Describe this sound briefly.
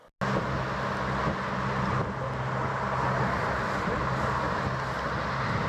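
Outboard motor of a small motorboat running at speed, with the rush of its wake through the water.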